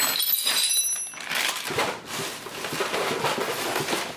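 Plastic parts bag crinkling as it is handled, then a longer rubbing and scraping from packing material being moved for about two and a half seconds, stopping near the end.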